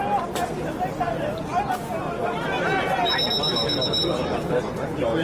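Spectators talking among themselves by the pitch, with a steady high referee's whistle blast lasting just over a second, about three seconds in.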